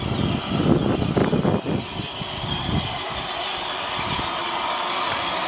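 Battery-powered Barbie Jeep ride-on toy car driving over grass and dry leaves: its electric drive motors and gearboxes run with a steady whine. A rough rumble from the plastic wheels dominates for about the first two seconds, then eases off.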